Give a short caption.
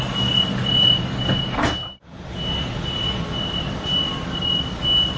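Sliding passenger doors of a Sydney double-deck train, heard from inside the carriage in a run of short clips: a steady high tone sounds over the train's hum, and the doors shut with a sharp knock several times.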